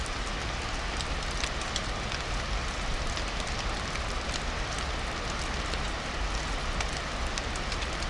Hausbergstraße, Reit, Deutschland - evensong warm winter
Rain, melting snow and evensong ringing
Bayern, Deutschland, 26 December 2020